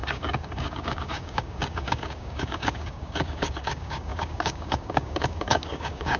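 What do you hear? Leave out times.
Knife shaving wood from the belly of a green yew bow stave while tillering it.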